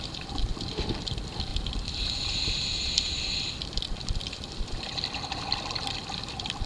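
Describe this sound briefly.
Scuba diver breathing through a regulator underwater, heard through the camera housing.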